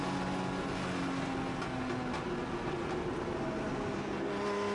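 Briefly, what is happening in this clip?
1963 Jaguar XK-E's straight-six racing engine heard from inside the cockpit under hard acceleration. Its pitch climbs through the revs, drops at gear changes and lifts.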